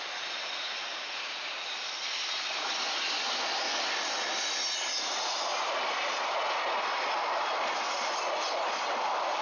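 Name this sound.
freight train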